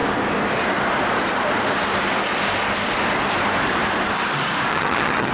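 Steady rink noise of an ice hockey game in play, skates scraping and carving the ice, with a few faint sharp scrapes or stick clicks over the continuous rush.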